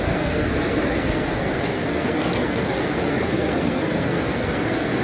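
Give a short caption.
Fast-flowing mountain river rushing over rocks, a steady, even noise.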